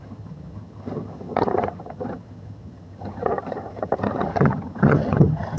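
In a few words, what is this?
kayak hull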